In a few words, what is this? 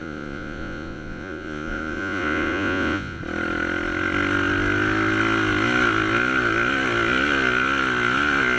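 dirt bike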